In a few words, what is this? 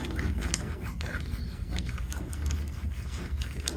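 breathing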